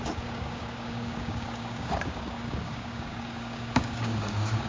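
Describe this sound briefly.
Rear-loader garbage truck's diesel engine idling steadily.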